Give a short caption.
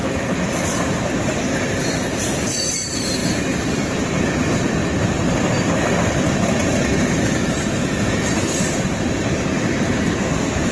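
A freight train's cars (boxcars, covered hoppers and tank cars) rolling past close by: a steady, continuous noise of steel wheels on rail that never lets up.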